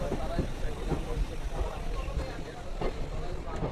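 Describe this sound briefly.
Passenger train running, heard from an open coach doorway: a heavy low rumble with wind buffeting the microphone in uneven gusts.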